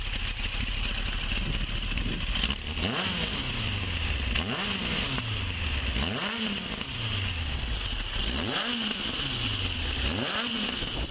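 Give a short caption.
Kawasaki Ninja sport bike engine idling.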